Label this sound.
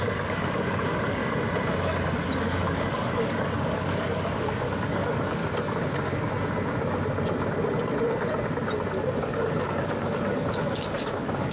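excavator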